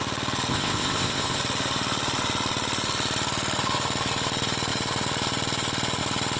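A small engine running steadily with a rapid, even chugging beat.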